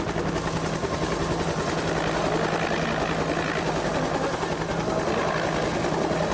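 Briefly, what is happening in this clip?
UH-1 Huey helicopter hovering close by, its two-bladed main rotor chopping steadily over a constant low hum of the engine.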